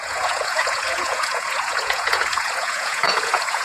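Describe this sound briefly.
Shallow stream water flowing and trickling over rocks and through a woven basket set in the current.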